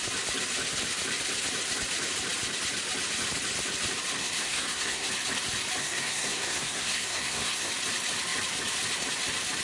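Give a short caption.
Homemade Stirling engine running steadily under load from a friction dynamometer brake on its flywheel, its moving parts making a fast, even clatter.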